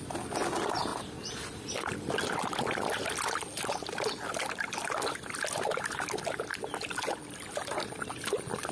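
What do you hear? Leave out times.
Hands scrubbing a plastic toy in a basin of muddy water.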